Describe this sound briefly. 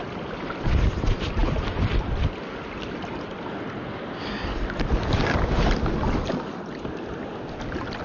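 Steady rush of the Kenai River's current around a wading angler.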